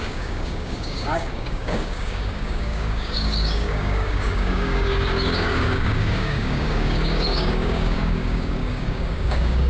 Fumin Rd., Wanhua Dist., Taipei City - Walking in the traditional market
Walking in the traditional market, Traffic sound, Before the start of the business is in preparation